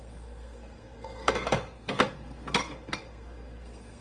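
Baking dishes clattering as they are handled and set down on the counter: a quick run of about six sharp clinks and knocks over two seconds, starting about a second in.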